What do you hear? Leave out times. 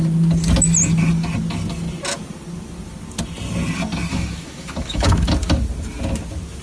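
Wooden cupboard doors being opened and handled.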